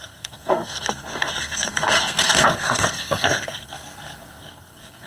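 Paper crinkling and rustling as a book page is turned, a run of short crackles and taps over about three seconds that dies away near the end.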